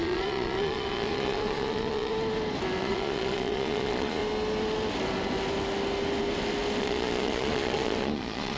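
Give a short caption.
Suzuki GSX-R1000 inline-four superbike engine revving up.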